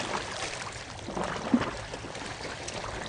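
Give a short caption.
Water splashing and gurgling.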